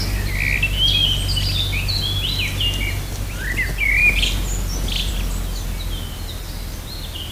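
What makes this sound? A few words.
bird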